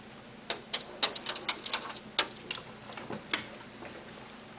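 A quick, irregular run of sharp clicks and taps, about a dozen over some three seconds, over a faint steady hum.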